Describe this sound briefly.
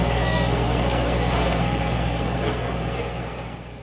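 A JCB telehandler's diesel engine runs steadily while its hydraulic GreenTec LRS2401 circular-saw branch cutter head works in a tree crown, with a humming tone that comes and goes. Short sharp cracks sound now and then as branches are cut.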